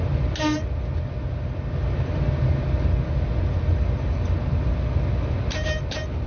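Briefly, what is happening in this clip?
Train running along the track with a steady low rumble.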